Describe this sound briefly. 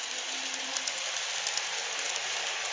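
Model trains running on the track: a continuous fine clicking rattle of small metal wheels over the rails and joints as a line of tank wagons rolls past.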